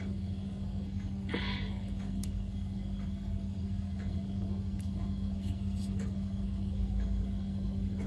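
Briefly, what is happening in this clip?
Steady low machine hum at one constant pitch over a low rumble, with a few faint clicks and taps scattered through.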